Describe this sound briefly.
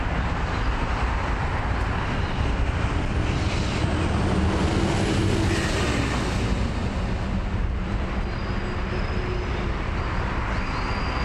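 Road traffic on a busy multi-lane city street.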